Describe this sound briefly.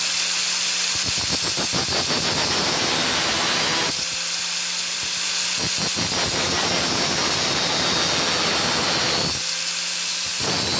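Angle grinder running at full speed while its thin cutting disc grinds a keeper groove into a steel exhaust valve stem turned by a cordless drill; the grinding comes and goes in several passes.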